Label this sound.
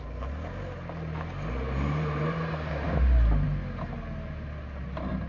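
van engine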